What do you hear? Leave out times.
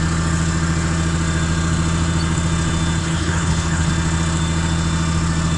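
Farm tractor engine running at a steady speed under load while pulling a row cultivator through a bean field, heard from the tractor seat.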